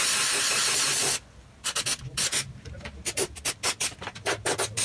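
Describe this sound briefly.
Aerosol can of paint remover spraying onto a painted metal panel: three short spurts.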